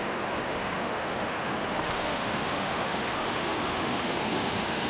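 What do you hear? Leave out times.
Steady rush of a small waterfall plunging into its pool.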